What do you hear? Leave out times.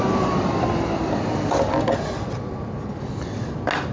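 Table saw with a dado blade stack switched on with a click and running up to speed.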